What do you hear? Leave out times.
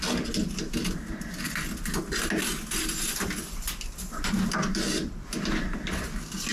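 Metal tools and parts being handled and set down at a lathe: irregular clinks, taps and clatter.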